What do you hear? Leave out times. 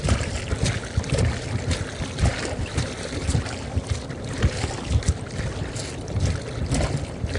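Sea waves breaking and washing on the shore, with wind buffeting the microphone.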